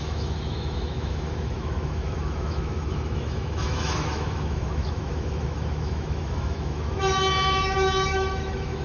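D19E diesel-electric locomotive running with a steady low engine rumble, sounding one horn blast of about a second and a half a little past the middle. Two short hissing bursts come about three and a half seconds in and near the end.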